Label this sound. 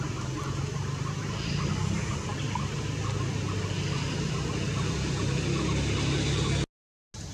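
ambience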